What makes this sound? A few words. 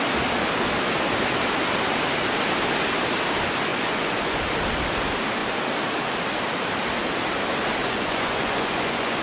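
wind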